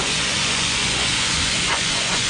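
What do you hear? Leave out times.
Pressure washer running, its jet hissing steadily against steel tractor sheet-metal panels, rinsing off paint and rust loosened in an electrolysis tank. A steady low hum from the machine runs under the spray.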